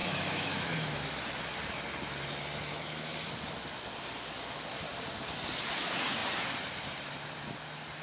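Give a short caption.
Double-decker bus with an exhaust leak pulling away from the stop.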